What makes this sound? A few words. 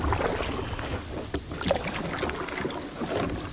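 kayak paddle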